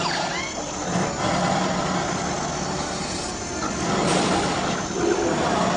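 A vehicle engine running steadily with a low hum, and a brief hiss about four seconds in.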